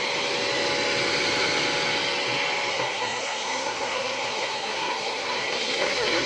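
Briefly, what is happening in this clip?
Steady whirring of an electric fan, with a faint constant hum underneath.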